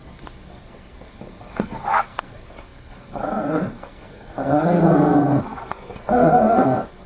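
Yorkshire terrier growling in three stretches, the middle one the longest and loudest: a play growl during a game of ball. Two short knocks come just before the growling.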